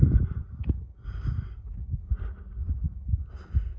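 Wind rumbling and buffeting on the microphone, with a few scuffing footsteps on a paved trail about a second apart.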